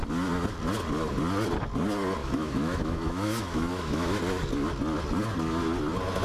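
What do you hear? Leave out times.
Dirt bike engine revving up and down over and over as it is ridden over rough trail.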